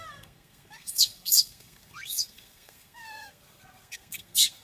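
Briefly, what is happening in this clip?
Infant macaque crying: repeated high calls that fall in pitch, broken by several short, shrill squeals that are the loudest sounds. These are typical distress cries of a baby monkey being handled and pulled about by an older juvenile.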